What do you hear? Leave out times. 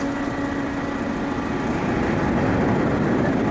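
Steady mechanical hum of several fixed tones from the ferry Suzuran's engines and onboard machinery as she berths.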